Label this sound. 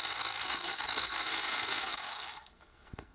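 electric ratchet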